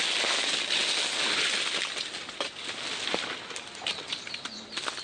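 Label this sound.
leaves rustling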